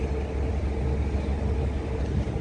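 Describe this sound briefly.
Ship's engine running steadily while underway, heard from on board: an even low drone with a steady hum held above it.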